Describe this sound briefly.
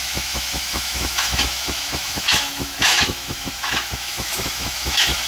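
CAT crawler excavator's diesel engine running steadily with a fast low throb, while the bucket works in soil and debris. Sharp knocks and clanks cut through several times.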